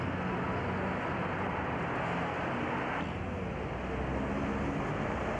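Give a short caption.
City street traffic noise.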